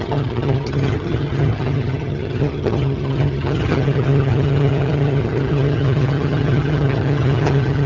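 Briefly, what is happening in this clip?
John Deere tractor's diesel engine running.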